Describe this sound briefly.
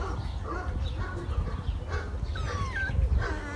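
Saint Bernard puppies yipping and whining in play, short high calls scattered throughout.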